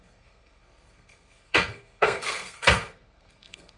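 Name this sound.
knocks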